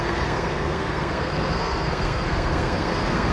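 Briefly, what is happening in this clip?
Boeing 777-300's Rolls-Royce Trent jet engines running at taxi power: a steady jet rumble and hiss.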